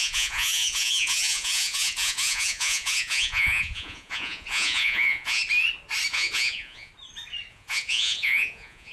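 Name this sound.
drongo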